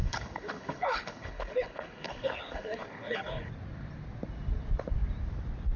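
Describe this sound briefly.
Open-air cricket ground sound: players' distant shouts and calls, with scattered short knocks and clicks and running footsteps.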